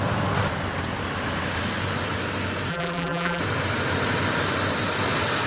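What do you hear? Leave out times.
Small gas-turbine engine of a radio-controlled BD-5J model jet running on the ground.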